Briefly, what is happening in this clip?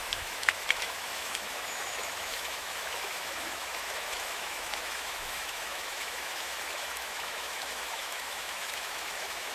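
Shallow river running over a gravel bed, a steady rushing hiss of flowing water.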